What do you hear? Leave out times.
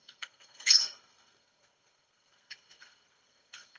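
Sparse light clicks and taps of a small plastic feeding cup being handled at a wire birdcage.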